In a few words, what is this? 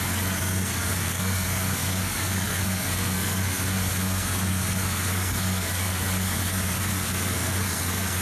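air bike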